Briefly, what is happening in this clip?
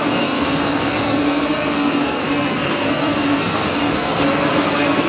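Small steel-coil slitting line for pre-painted galvanized steel (PPGI) running: a steady machine hum with a faint high whine over it.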